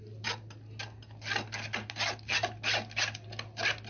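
Steel spoon scraping and pressing thick blended onion-tomato-cashew paste through a stainless steel mesh sieve, in quick rasping strokes about three a second.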